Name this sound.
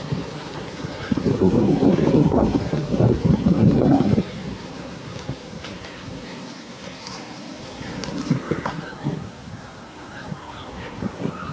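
helicopter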